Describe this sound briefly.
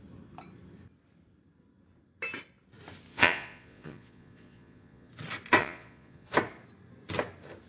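Large kitchen knife cutting peeled potatoes on a wooden chopping board.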